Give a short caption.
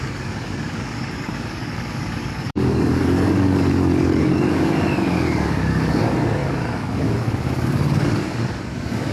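Classic racing sidecar outfits' engines running in the holding area, idling steadily.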